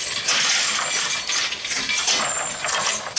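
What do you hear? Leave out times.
Irregular metallic rattling and clinking, loud and continuous, from a river hand ferry's steel cable and fittings straining in flood current.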